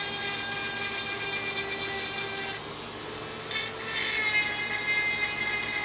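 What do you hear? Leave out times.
Dremel rotary tool with its 1453 chainsaw-sharpening kit, its grinding stone running at high speed against the chainsaw chain's cutter teeth and sharpening them: a steady high-pitched whine with a grinding hiss.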